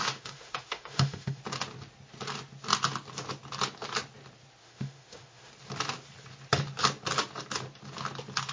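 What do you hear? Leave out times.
A Rex Cube, a plastic corner-turning twisty puzzle, being turned rapidly by hand: dense, irregular clicking and clacking of its pieces.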